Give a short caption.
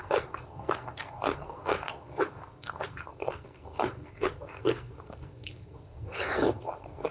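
Close-up crunching and chewing of raw cucumber, many crisp crunches in an uneven rhythm.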